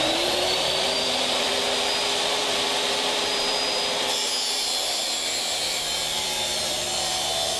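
Miter saw with an abrasive cut-off wheel spinning up with a quickly rising whine, then running steadily and grinding through stainless steel exhaust pipe, the sound turning rougher about halfway through as the wheel bites into the metal.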